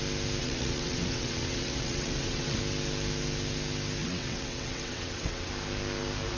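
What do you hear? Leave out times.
Steady static hiss with a low mains hum underneath, switching on abruptly a moment in.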